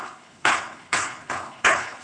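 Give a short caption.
Chalk striking a chalkboard while writing.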